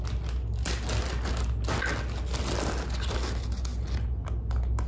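Thin plastic bag crinkling as it is handled and turned over in the hands, with the black screw-in plugs inside it. There are sharper crinkles about a second and two seconds in, and it quietens near the end.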